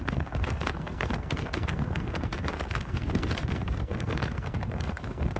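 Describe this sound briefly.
Steady, dense outdoor rumble with constant crackling, picked up by an eyewitness's smartphone microphone while filming.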